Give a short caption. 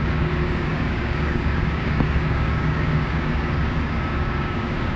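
Steady low rumble of distant city traffic, with faint steady hums above it.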